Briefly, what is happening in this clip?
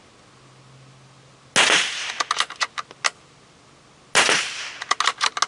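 Springfield Armory Model 2020 Rimfire bolt-action .22 LR rifle being worked and fired.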